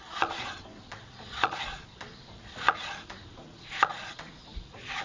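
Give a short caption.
Wide cleaver-style kitchen knife slicing a red bell pepper into strips on a wooden cutting board.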